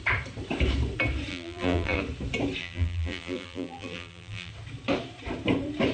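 A spatula stirring and tossing sliced onions and green capsicum in a black kadai, with irregular scrapes and clicks of the spatula against the pan over a light sizzle of frying. The sharpest click comes about five seconds in.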